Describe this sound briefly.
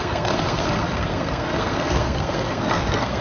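Wheeled suitcases rolling over concrete pavement: a steady rumble.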